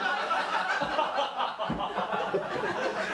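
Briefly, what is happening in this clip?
Theatre audience laughing, many voices overlapping throughout, with a few short low thumps.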